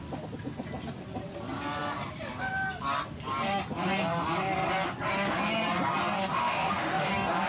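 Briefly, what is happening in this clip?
Farmyard fowl calling over and over.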